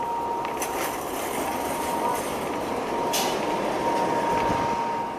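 Small cart wheels rolling over pavement: a steady rumbling clatter with a thin steady whine, and one sharp click about three seconds in.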